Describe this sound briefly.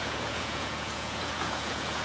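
Liebherr R 976 crawler excavator's diesel engine running steadily while rock is scooped and poured into a haul truck's bed.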